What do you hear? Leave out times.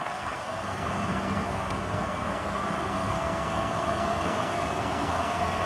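Diesel engine of a yard spotter truck (terminal tractor) running as it moves about.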